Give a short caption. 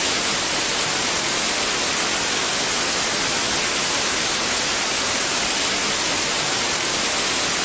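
Steady hiss of noise.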